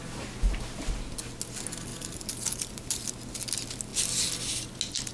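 Tin foil crinkling with scattered sharp clicks and taps as a foil-wrapped small bulb and a D battery are handled and pressed together, after two low thumps about a second in.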